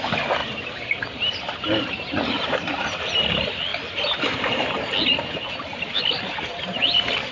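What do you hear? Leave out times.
A herd of pigs grunting and squealing, with short calls scattered irregularly throughout.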